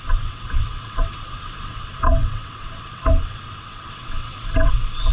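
Small birds splashing and dipping in a stone bird bath: a handful of short, irregular water splashes, the loudest two a little over one and a half and two and a half seconds in, with a faint high chirp near the end.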